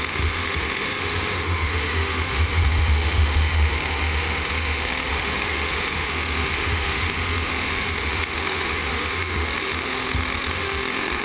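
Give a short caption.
Racing kart engine running hard on track, heard from the kart itself, its note sagging and climbing back slowly through the corners, with a heavy low rumble of wind on the microphone underneath.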